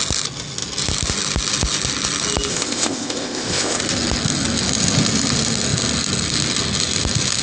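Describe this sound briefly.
Stick (arc) welding on steel pipe bars.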